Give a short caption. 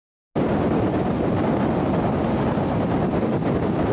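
Silence.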